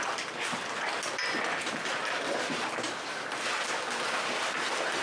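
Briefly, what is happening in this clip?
Scattered light clicks, knocks and rustling of studio lighting gear being handled and slid across the floor.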